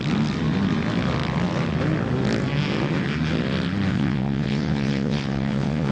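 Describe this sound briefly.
Several motocross dirt bikes racing past, their engines revving up and down as the riders accelerate and back off through the corners.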